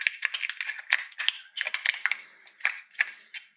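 Thin stainless steel foil being folded and crimped shut by hand, making irregular crinkling crackles and clicks as the heat-treating envelope is sealed around a steel part.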